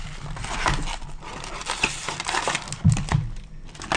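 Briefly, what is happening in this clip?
Plastic wrap and cardboard packaging of a 2020-21 Upper Deck SPx hockey card box crinkling and tearing as it is unwrapped and the box is opened by hand.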